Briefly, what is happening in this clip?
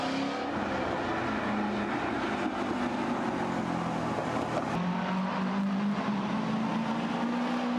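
Corvette C5's 5.7-litre V8 revving hard as the manual car launches, its pitch climbing, dipping at a shift and climbing again.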